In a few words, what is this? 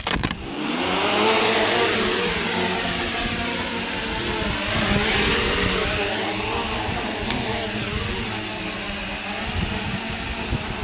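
quadcopter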